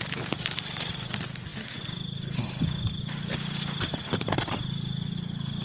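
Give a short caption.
Close-up rustling of leaves and bean vines being handled and picked, with a plastic sack crinkling and sharp snaps of stems.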